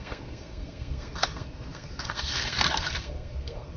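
Paper rustling as spiral-notebook pages are handled, with a sharp click about one and a half seconds in and a louder rustle near the three-second mark, over a low rumble of handling noise on the microphone.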